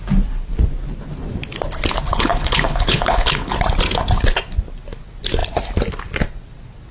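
Pit bull-type dog lapping liquid from a glass bowl close to a microphone: a dense run of wet clicks and slurps for about three seconds, then a shorter burst of the same after a brief pause.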